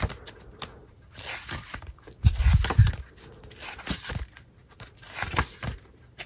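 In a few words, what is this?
paper pages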